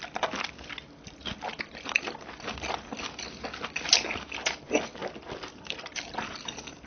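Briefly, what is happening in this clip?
Close-miked wet chewing of boiled webfoot octopus in chili sauce, a dense run of small smacks and squishes.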